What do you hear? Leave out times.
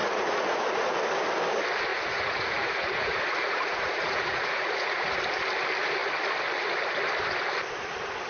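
Shallow river water rushing steadily over a stony bed.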